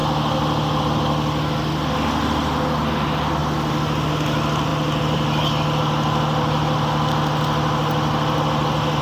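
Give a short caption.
Engine of a large skipjack-tuna purse-seine fishing boat running at a steady speed: a constant, unchanging drone.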